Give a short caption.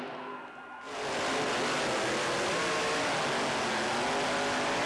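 A modified pulling pickup's engine at full throttle, dragging a weight-transfer sled down the track, loud with its pitch wavering.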